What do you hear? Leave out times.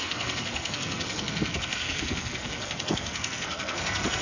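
Mil Mi-17 helicopter running on the ground with its rotor turning: a steady rushing turbine and rotor noise with a thin, high turbine whine.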